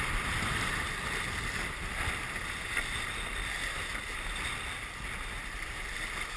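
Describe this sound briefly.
Wind buffeting the microphone and water rushing past a windsurf board under sail, steady and slowly fading.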